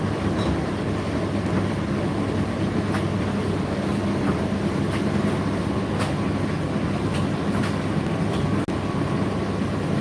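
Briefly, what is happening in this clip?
Indesit IDC8T3 8 kg condenser tumble dryer running mid-cycle.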